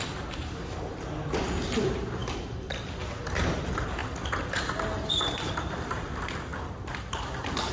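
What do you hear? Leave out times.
Table tennis balls clicking off rackets and tables in quick, irregular rallies, with hits from several tables at once. Some hits give a brief high ping.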